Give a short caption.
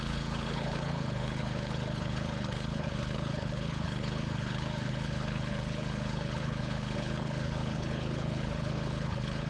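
Small engine running steadily.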